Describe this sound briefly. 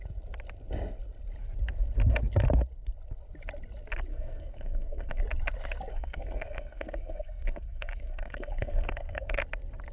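Muffled underwater sound picked up by a camera held below the surface: a constant low rumble of moving water with many scattered clicks and crackles, swelling louder a few times.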